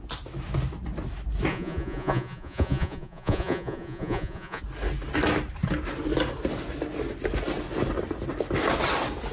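A keyboard's cardboard retail box being handled and opened: faint rustling and scraping of the cardboard, with a few sharp taps and clicks.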